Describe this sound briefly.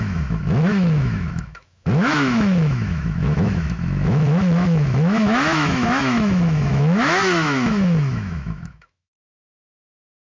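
Yamaha R6 inline-four sport-bike engine breathing through a Toce T Slash slip-on exhaust, revved in repeated quick throttle blips, its pitch rising and falling again and again.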